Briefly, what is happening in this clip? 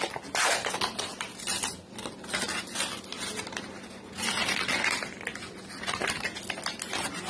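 Refrigerated biscuit dough can being opened by hand: the paper wrapper torn and peeled off the spiral-wound cardboard tube and the tube twisted and split open. A run of sharp snaps and crinkly tearing.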